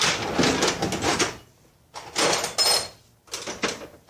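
Metal tools and socket adapters clattering and scraping as they are handled and gathered, in four bursts, with a brief metallic ring near the middle.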